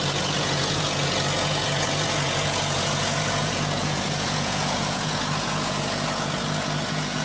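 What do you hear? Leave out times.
Diesel tractor engine chugging steadily at low revs with an even pulse.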